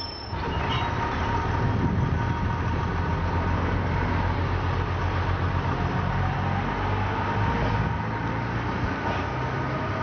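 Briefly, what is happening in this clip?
Pacer diesel railbus approaching over the points and passing close beneath, its underfloor diesel engine running with a low rumble that builds as it nears.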